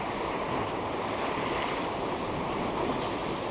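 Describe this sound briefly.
Sea waves breaking and washing against shoreline rocks in a steady roar of surf, swelling a little louder a couple of times.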